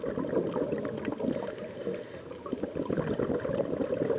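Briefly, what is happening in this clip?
Scuba diver breathing underwater through a regulator.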